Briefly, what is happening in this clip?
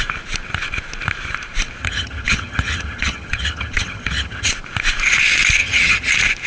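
Close rustling and scraping of grass and fur against a cat-worn GoPro as the cat moves and crouches in dry grass, made of many small clicks and crackles.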